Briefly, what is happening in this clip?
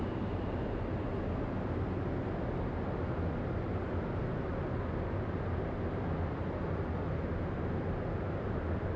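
Steady low rumble of a moving vehicle, unbroken and even in level.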